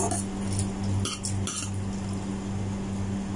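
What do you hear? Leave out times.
A few light clinks and taps on a ceramic plate as food is picked off it by hand.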